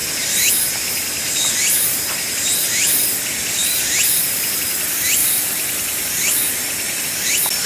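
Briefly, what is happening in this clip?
Woodland ambience: a steady high insect drone with scattered high bird chirps.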